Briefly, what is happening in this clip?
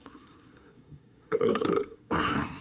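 A man chewing mouthfuls of burger.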